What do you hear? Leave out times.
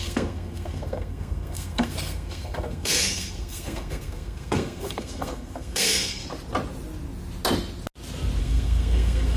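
Irregular metal clunks and knocks, a few louder ones with a short ring, as the removed door and body parts of a Jeep Wrangler are handled.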